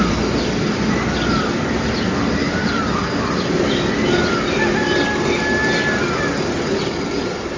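Steady background rumble and hiss, with a short rising-and-falling chirp repeated about every second and a half, and a longer level whistle a little past the middle.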